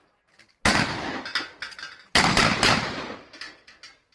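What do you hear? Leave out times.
Rapid gunfire from cowboy action firearms, with bullets clanging and ringing off steel targets, in a string of bursts separated by short pauses; one plate rings on with a fading tone after the first burst.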